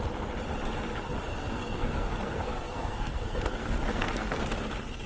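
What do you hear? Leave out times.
Mountain bike riding over a rough trail.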